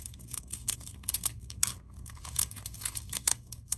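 Thin clear plastic wrapper being peeled off the plastic shell of a Sphero Mini robot ball, giving a run of irregular crinkles and crackles.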